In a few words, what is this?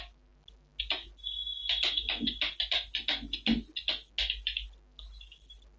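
computer keyboard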